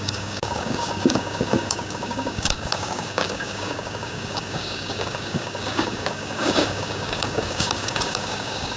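Ginger cat and white kitten play-wrestling on a rug: faint scattered scuffling and soft taps, with a few sharp clicks, the loudest about two and a half seconds in and a quick run of three near the end.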